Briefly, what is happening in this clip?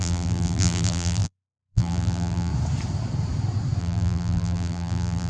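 Steady low rumbling background noise.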